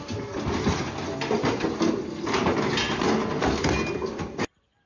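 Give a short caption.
Metal clattering and knocking at a hoof-trimming chute.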